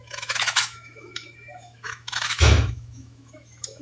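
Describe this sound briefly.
A kitchen knife scraping the ridged skin off a bitter gourd (karela), in a series of short, irregular scrapes.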